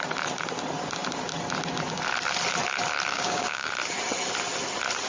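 Road bike riding along, heard from a handlebar-mounted camera: a steady hiss of tyre and wind noise with many sharp rattling clicks from the bike, a little louder about two seconds in.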